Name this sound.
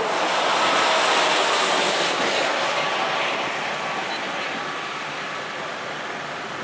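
wind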